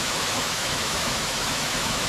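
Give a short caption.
Waterfall pouring.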